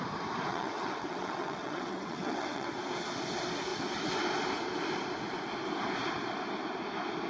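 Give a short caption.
Rolls-Royce Trent XWB jet engines of an Airbus A350-900 rolling out after touchdown.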